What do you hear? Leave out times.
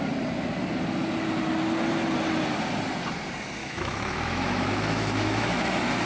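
JCB 3DX backhoe loader's diesel engine running under load as the front bucket digs into the earth bank. It revs up several times as the bucket works and eases off in between.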